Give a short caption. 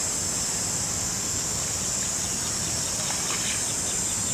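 Steady, high-pitched drone of insects, unbroken throughout, with a faint low rumble beneath and a few faint ticks.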